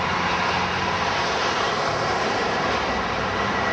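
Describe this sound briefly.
Jet airliner turbofan engines on landing approach.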